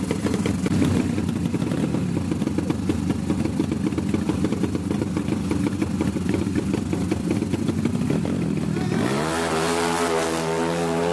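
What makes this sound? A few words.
motorcycle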